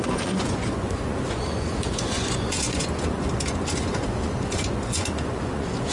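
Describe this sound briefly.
Plastic pens and highlighters clicking and rattling as they are handled and set into holders in a display case: a few scattered sharp clicks over a low steady room hum.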